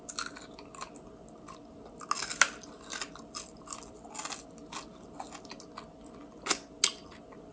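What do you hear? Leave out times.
A person chewing and biting barbecue chicken wings, nibbling meat off the bone: faint, irregular mouth clicks and crunches, with a few louder bites scattered through.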